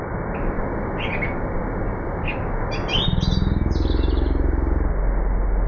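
Bird chirps: a few single chirps, then a quick run of them about two and a half seconds in, ending with a falling call. Under them runs a steady low rumbling noise.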